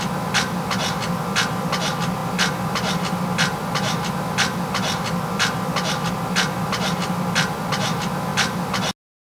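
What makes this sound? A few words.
clicking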